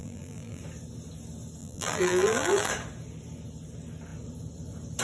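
A woman counting aloud, "two" about one and a half seconds in and "three" near the end, while scooping tablespoons of margarine into a pot, with light clinks of a measuring spoon against the pot.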